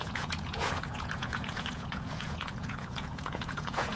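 European badgers crunching and chewing peanuts: a quick, irregular run of crunches and clicks.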